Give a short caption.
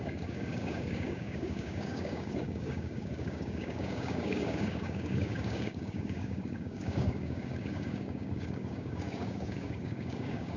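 Turbulent water churning and splashing against the foot of a concrete dam wall, with wind rumbling on the microphone and a few brief louder surges.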